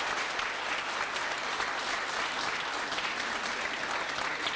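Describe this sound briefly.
Audience applauding steadily, a dense clatter of many hands clapping together.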